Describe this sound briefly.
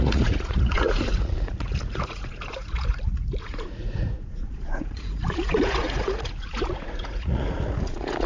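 Small boat on a lake.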